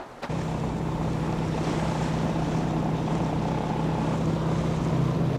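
A boat engine running at a steady pitch, with water and wind rushing past. It cuts off suddenly shortly before the end.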